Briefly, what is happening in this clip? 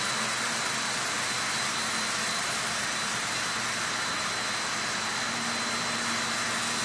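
Macaroni production line machinery running, with its single-screw extruder under way: a loud, steady mechanical noise with a constant high whine and a low hum that comes and goes.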